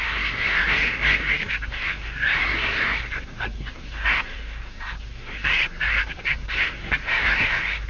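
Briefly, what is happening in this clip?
Vultures squabbling over a carcass: a continuous racket of harsh, hissing squawks in irregular bursts as the birds fight over the remains.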